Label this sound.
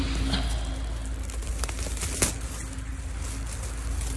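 rustling vegetation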